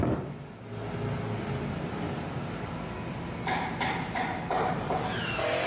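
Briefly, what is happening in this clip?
Cordless impact driver rattling in short bursts as it drives screws into a sheet-metal enclosure, with a few separate knocks.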